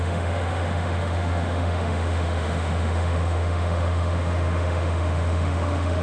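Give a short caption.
Caterpillar crawler bulldozer's diesel engine running steadily and loudly while the dozer pushes soil with its blade, a deep low drone.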